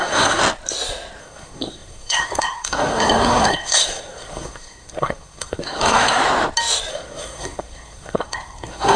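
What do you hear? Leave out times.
Close-miked eating sounds of noodles in broth: slurping, chewing and wet mouth smacks in quick irregular bursts.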